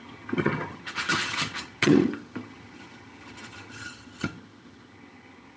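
Cookware being handled: a frying pan and its lid knocking and scraping, with one sharp clank about two seconds in, then a few softer knocks and a last click.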